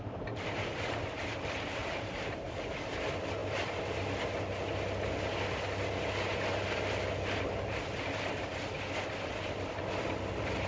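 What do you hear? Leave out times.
Steady engine and road noise heard from inside a moving car's cabin.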